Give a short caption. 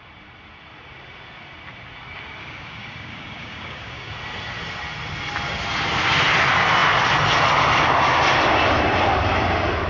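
Embraer E-Jet's twin GE CF34-8E turbofans at takeoff thrust.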